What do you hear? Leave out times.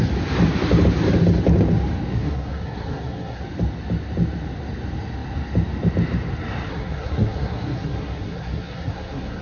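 Running noise heard inside a JR Tokaido Line commuter train.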